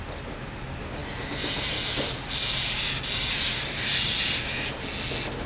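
A red-tailed boa hissing in several long breaths, from about one and a half seconds in until shortly before the end, with brief breaks between them. Behind it an even, high chirp repeats two or three times a second.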